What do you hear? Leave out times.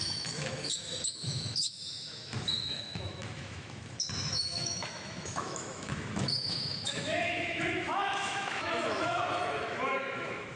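Basketball game sound in a large, echoing gym.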